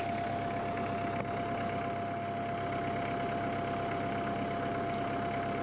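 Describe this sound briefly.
Kubota L3940 tractor's diesel engine running steadily at low revs, with a constant high whine over the engine note.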